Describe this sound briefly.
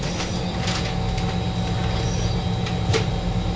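Kawasaki Heavy Industries C151 metro car standing at a platform with its doors open: a steady hum with a few constant high tones from the train's onboard equipment, and a few faint clicks.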